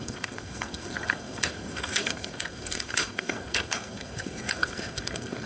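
Plastic parts of a Transformers Studio Series Ratchet figure clicking and knocking as they are pushed and tabbed into place during its transformation: irregular sharp clicks, several a second at times.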